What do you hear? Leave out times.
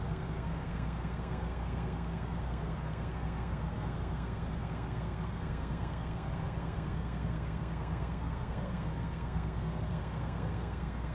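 Steady engine drone over a low rumble, level and pitch unchanging throughout, with faint steady tones above it.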